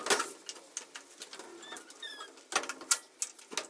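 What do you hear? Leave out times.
Irregular knocks, clatter and short squeaks of wooden boards being shifted and handled.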